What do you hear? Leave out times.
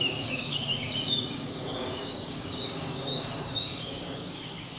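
Forest ambience.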